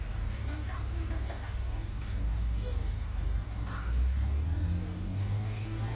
Zhongshan District, Taipei City - Chat between elderly
Chat between elderly, Traffic Sound, Motorcycle sound, Binaural recordings, Zoom H4n + Soundman OKM II